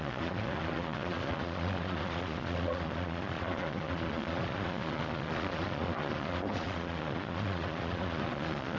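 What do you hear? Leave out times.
Steady hiss and low hum of an old optical film soundtrack, broken by a few faint clicks and one short knock.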